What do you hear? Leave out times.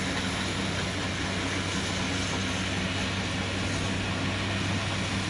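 Tractor's diesel engine running with a steady low drone as it pulls a Vermeer round baler through windrowed hay.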